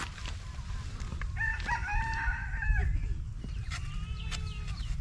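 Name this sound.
rooster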